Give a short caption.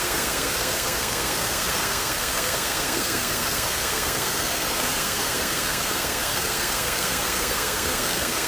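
Waterfall: the steady rush of many thin streams of water falling as a wide, low curtain over a rock face, a constant hiss with no breaks.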